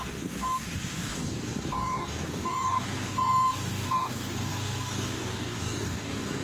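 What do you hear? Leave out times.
Large diesel wheel loader working.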